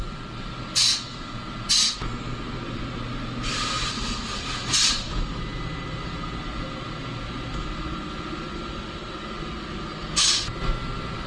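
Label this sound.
adhesive gun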